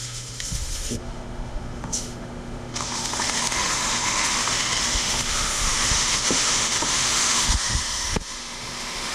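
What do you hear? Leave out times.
Saucepan of bubble gum in a little water boiling hard.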